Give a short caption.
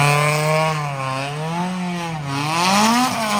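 Drift car engine revving hard, its pitch swinging up and down again and again as the car slides sideways through the corner, with tyres screeching.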